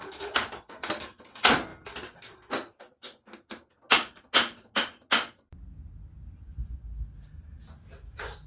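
Sharp metal clanks and knocks from working a jack and jack stands under a truck frame, ending in four strong strikes about two a second. About five and a half seconds in they give way to a steady low hum with a few faint taps.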